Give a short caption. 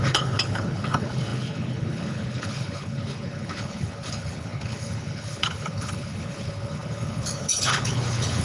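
Honda Beat FI scooter engine running with the CVT cover off.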